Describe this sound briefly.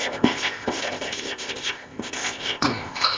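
Dishes and cutlery clinking and clattering in irregular knocks, with indistinct voices chattering underneath.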